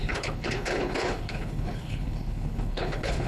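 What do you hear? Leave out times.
Metal clanks and rattles, a dozen or so knocks, from a scrapped stove being handled and loaded onto a vehicle, over a steady low hum.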